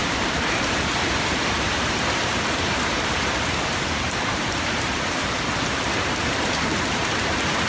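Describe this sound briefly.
Steady heavy rain from a hurricane's outer band, falling and pattering on surfaces as an even hiss.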